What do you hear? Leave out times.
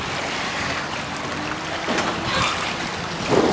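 Small wind-driven waves lapping and sloshing on choppy open water. Wind buffets the microphone in a couple of gusts.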